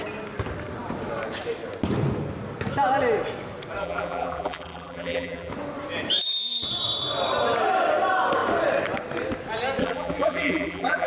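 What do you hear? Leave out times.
Players shouting during an indoor five-a-side football game, with repeated sharp thuds of the ball being kicked and striking the boards, echoing in a large hall.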